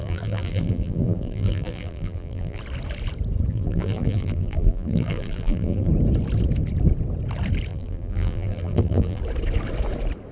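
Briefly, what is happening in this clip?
Kayak paddle strokes.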